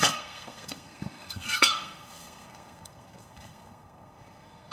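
A steel hitch receiver being handled, giving sharp metallic clanks with a brief ring: one near the start, one about two seconds in, and another at the end.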